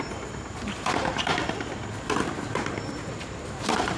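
Frontenis rally: a rubber ball struck by strung racquets and hitting the front wall of a fronton court. Six sharp cracks in three close pairs, about a second apart.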